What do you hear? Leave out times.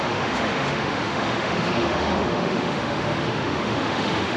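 Road traffic going past on the street, a steady hiss with engines passing.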